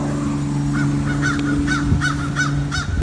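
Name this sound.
bird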